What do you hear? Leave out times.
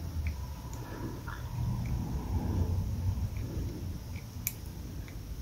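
Dial of a small Master Lock combination padlock being turned by hand, giving faint, irregular clicks as it is worked past its gates, over low rubbing from the fingers handling the lock.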